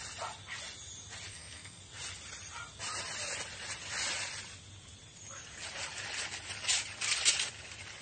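A thin plastic bag is handled, rustling softly at first. From about six seconds in it crinkles with several sharp crackles, the loudest near the end.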